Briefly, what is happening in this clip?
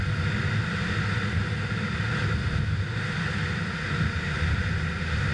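Snowmobile engine running steadily at trail speed, heard from the rider's seat.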